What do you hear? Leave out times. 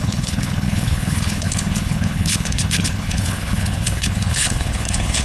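Engine of a pickup-based fire brush truck running steadily as it drives off-road, with many crackling and crunching noises over it.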